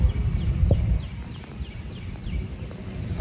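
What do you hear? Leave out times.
Insects calling: a steady high-pitched drone.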